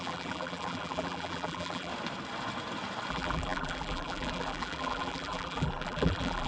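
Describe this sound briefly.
Generator engine running steadily, powering the lights.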